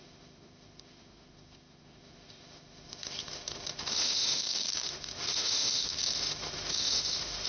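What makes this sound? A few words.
rustling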